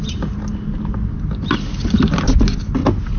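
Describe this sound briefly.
Small plastic clicks, knocks and wire rustling as terminal pins are pushed by hand into a cruise-control wiring-harness connector to click them home.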